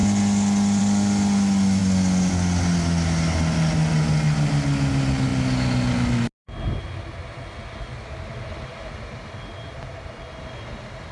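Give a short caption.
Krone BiG M 450 self-propelled mower conditioner running steadily at working revs.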